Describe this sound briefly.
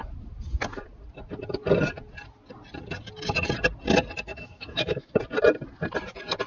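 Pliers nipping and scraping at the edge of a roof tile, with tiles knocking and rubbing against each other: irregular short clicks and scrapes.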